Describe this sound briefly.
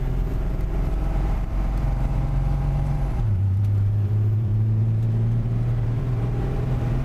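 Dodge Ram's 5.9 L Cummins turbo-diesel pulling steadily under load.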